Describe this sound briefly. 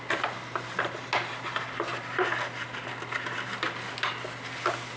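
Square origami paper being folded and creased by hand.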